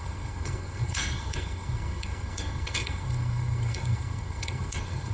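Small metal clicks and taps of a VW Type 2 sliding-door hinge's parts being handled as its spring cam is fitted on, with the sharpest click about a second in and a few lighter ones after. A faint low hum runs underneath.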